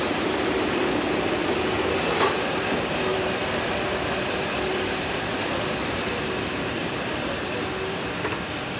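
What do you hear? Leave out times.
Twilight Express sleeper train running, heard from inside the coach: a steady rumble with scattered clicks of the wheels over rail joints.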